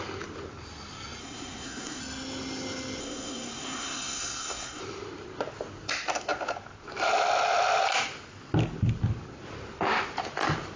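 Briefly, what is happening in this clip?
Handling sounds from a Bauer C 1 M Super 8 camera: a string of short scrapes and rasps with sharp clicks between them, as its parts and compartment are worked by hand.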